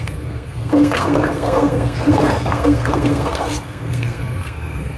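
Steel ladle stirring thick rice kheer in a steel pan: irregular scraping against the pan and wet sloshing of the thickened milk, strongest from about a second in and easing off in the second half.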